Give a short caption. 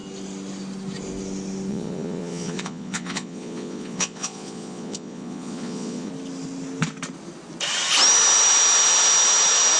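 Milwaukee cordless drill boring through aluminum angle and tubing.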